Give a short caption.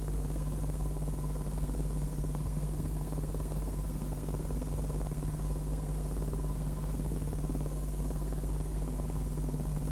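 Steady electrical hum with a thin high tone above it, unchanging: the noise of a silent film's transfer, with no recorded sound of its own.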